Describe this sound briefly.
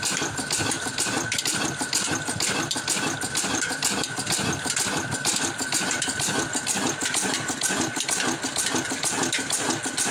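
Old single-cylinder horizontal diesel engine with large spoked flywheels running steadily at idle, with an even, rapid beat that does not change.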